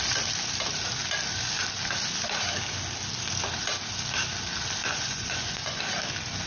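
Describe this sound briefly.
Garlic cloves, green chillies, onion and cumin seeds sizzling in oil in an aluminium pot.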